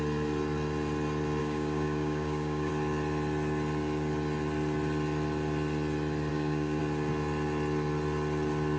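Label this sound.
outboard motor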